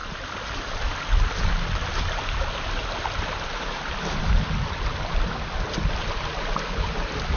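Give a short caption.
Small stream running over flat rock: a steady rush of water.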